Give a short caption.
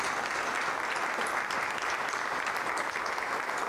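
Audience applauding: a steady, dense clapping of many hands.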